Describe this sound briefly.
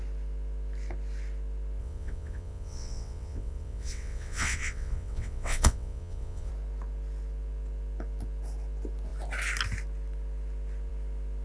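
Pencil drawing lines along plastic set squares on a drawing sheet: a few short, soft scratching strokes and a couple of light clicks as the instruments are shifted, over a faint steady hum.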